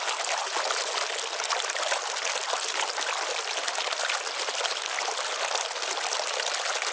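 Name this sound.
stream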